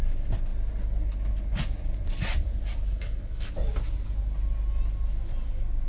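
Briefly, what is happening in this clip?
Passenger train coach rolling slowly through a station, heard from inside: a steady low rumble with irregular clanks and knocks from the running gear.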